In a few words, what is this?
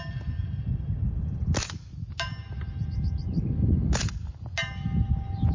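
suppressed rifle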